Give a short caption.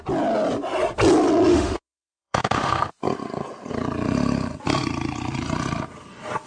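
Tiger roaring, a string of roars from several separate recordings.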